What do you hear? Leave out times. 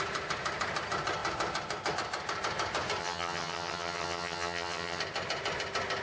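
Hydraulic breaker on an excavator hammering concrete pavement in rapid, even blows, over running diesel engines.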